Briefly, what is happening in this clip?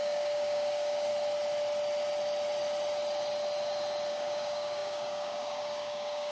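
Paint Zoom electric paint sprayer's blower running steadily, pushing air through a hose to an attached metal spray gun.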